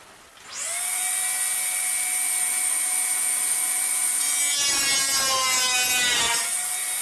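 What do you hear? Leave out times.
Handheld electric power tool trimming a plywood engine bed.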